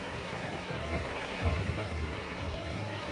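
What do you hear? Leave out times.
Floodwater rushing and splashing steadily along the side of a vehicle as it drives through a deeply flooded street, with a low rumble underneath.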